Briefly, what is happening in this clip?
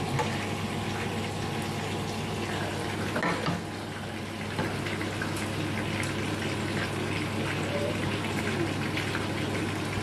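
Steady watery rushing noise over a low steady hum.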